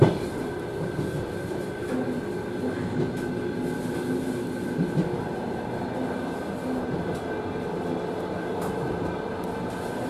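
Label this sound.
train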